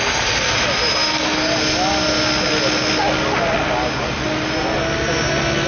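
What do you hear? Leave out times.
Radio-controlled model helicopter running on the ground.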